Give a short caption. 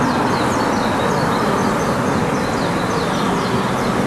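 Steady low rumble of a distant freight train hauled by an EF66 electric locomotive, still far off and approaching, under a constant outdoor hum. A bird calls throughout in many short, high, falling chirps.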